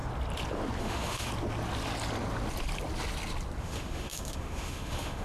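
Steady wind and water noise around a kayak, with a few faint clicks and taps from handling a fishing reel tangled in a backlash.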